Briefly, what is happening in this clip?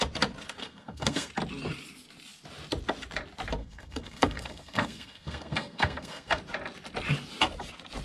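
A plastic cable protector being pressed into a knockout hole in a steel electrical panel, and cable fed through it. Irregular clicks and knocks, with plastic and wire rubbing against sheet metal.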